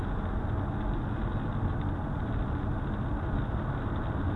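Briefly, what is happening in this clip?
Steady road and engine noise inside a car cruising on a wet highway, with tyre hiss from the rain-soaked pavement.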